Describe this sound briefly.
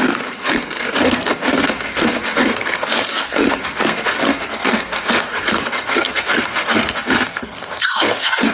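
Red-coloured ice being bitten and chewed close to the microphone: continuous rapid crunching.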